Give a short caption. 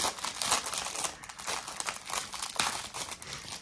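Small plastic sachets of diamond-painting drills and rhinestones crinkling irregularly as they are handled.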